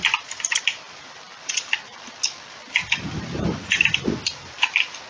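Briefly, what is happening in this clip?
Typing on a computer keyboard: irregular groups of sharp keystroke clicks. Between them come two low, muffled swells of sound.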